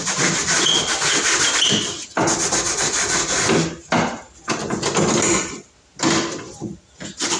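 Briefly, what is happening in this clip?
Cloth towel rubbing and wiping over a plastic Lincoln Town Car grille in uneven scrubbing strokes.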